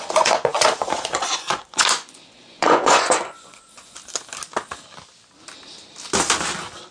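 Deli T-handle hex keys with steel shafts and plastic grips being taken out of their clear plastic case and set down on a wooden tabletop: uneven bursts of clicks, knocks and plastic rattling, with louder clatters about two and a half seconds in and again near the end.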